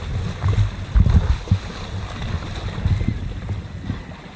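Wind buffeting the microphone and sea water lapping against a small inflatable boat, with a few dull low thuds about one to one and a half seconds in.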